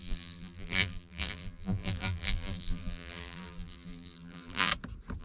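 Fingers tapping, pressing and rubbing on the plastic dashboard and air-vent trim of a 2021 BMW 120i, testing the panels for give: a string of small clicks and knocks with brief scraping between them, the sharpest clicks about a second in and again about four and a half seconds in.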